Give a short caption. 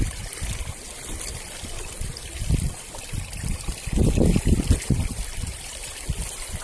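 Water lapping against a boat's hull, with irregular low gusts of wind buffeting the microphone.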